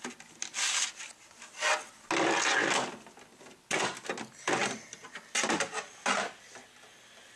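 A large plastic Lego model tank being handled: irregular scraping and rubbing noises in short runs, the loudest about two seconds in.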